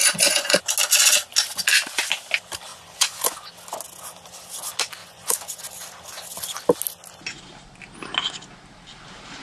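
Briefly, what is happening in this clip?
Belt grinder's steel work-rest table and fittings being handled and swapped: irregular light clanks, knocks and scrapes of metal.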